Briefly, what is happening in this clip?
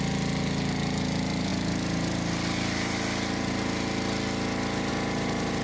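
Gas-engine pressure washer running steadily under load, with the hiss of water spraying onto the pavement; the engine's pitch shifts slightly a few times.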